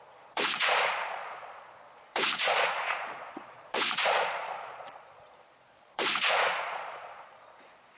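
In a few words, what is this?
rifle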